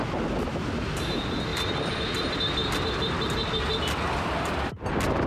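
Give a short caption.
Wind rumbling on the microphone of a moving bicycle.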